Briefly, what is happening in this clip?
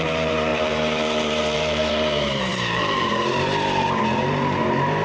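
Motorcycle engine revved up hard and held at high revs while the rear tyre screeches in a smoking burnout.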